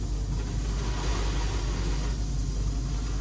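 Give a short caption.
Excavator engine running steadily, heard from inside the cab, while crushed stone pours out of the bucket at times.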